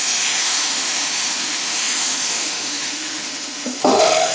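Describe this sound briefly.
Water poured into a hot frying pan of oil-fried, spiced potatoes sizzles loudly, and the sizzle slowly dies down while a wooden spatula stirs.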